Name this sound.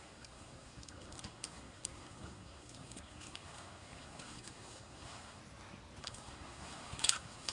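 object handling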